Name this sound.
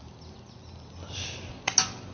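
airsoft gun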